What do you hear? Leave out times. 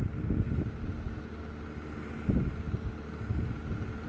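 Steady low mechanical rumble with a constant hum and irregular low thuds.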